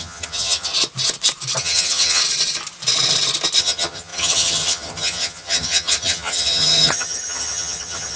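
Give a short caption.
Abrasive strip sawing back and forth around a wooden hammer handle, shoe-shine style.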